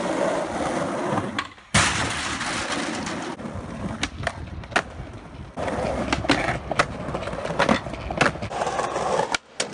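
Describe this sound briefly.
Skateboard wheels rolling over pavement, broken by many sharp clacks as the board is popped and lands.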